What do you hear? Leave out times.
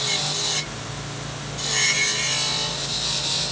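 Bench grinder with a wire wheel running with a steady motor hum. Steel compass-plane parts are pressed against the wire brush in repeated passes, each making a harsh scratching hiss that starts and stops.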